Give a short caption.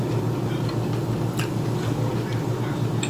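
A person chewing food, with scattered small mouth clicks, over a steady low hum.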